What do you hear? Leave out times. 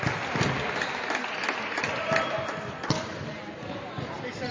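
Indoor volleyball in a large hall.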